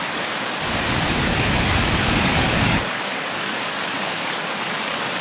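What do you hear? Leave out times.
Steady rush of a waterfall pouring over rock, an even hiss of falling water.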